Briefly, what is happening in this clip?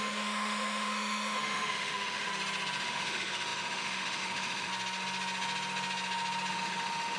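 Electric motor driving a Marcato Atlas pasta roller, starting up and running steadily with a hum and a whine while a sheet of noodle dough is rolled through.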